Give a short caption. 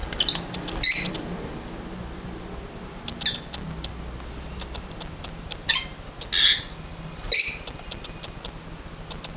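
Lovebirds giving short, sharp, high-pitched calls, about nine scattered through, some in quick pairs.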